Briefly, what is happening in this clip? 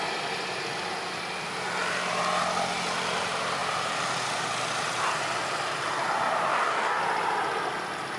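Outdoor rumble of passing road vehicles, the noise swelling and fading several times as they go by.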